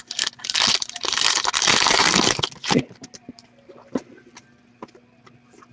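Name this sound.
card pack wrapper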